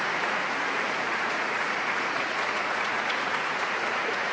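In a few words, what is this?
applause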